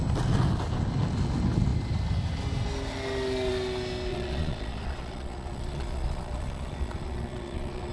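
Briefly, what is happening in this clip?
E-flite Apprentice RC trainer plane's brushless electric motor and propeller whining overhead, the pitch swelling and fading and gliding as the plane passes and the throttle changes.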